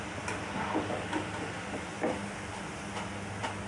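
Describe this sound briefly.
French fries being scooped out of hot frying oil with a metal wire skimmer: scattered light clicks and taps of the skimmer against the pan.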